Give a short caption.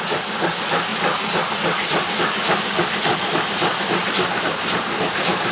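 Two steam locomotives double-heading a train as they pull away.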